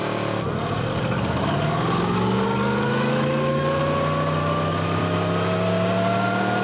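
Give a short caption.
Yamaha MT-10's crossplane inline-four running through an Akrapovič exhaust under way.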